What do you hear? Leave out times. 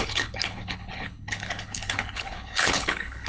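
Foil-wrapped trading card packs being pulled from their box and stacked on a mat: irregular crinkling and sharp clicks of the foil wrappers, with about six louder clicks spread through.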